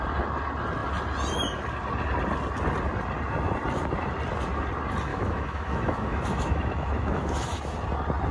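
Boat engine running steadily, a continuous low drone mixed with the rush of water and wind.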